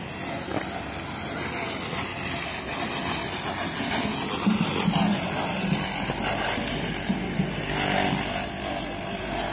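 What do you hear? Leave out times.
A homemade lawn mower driven by an electric water-pump motor, running steadily as it cuts grass.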